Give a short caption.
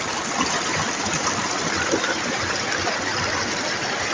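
Creek water running over rocks, a steady rushing hiss.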